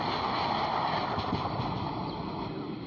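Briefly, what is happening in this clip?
Steady rushing of a moving passenger train's wheels and wind at an open coach door.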